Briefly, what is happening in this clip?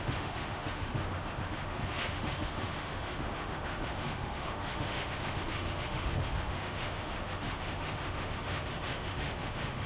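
Hands rubbing and smoothing carpet down onto a glue-coated plywood board, a soft repeated brushing, over a low steady hum.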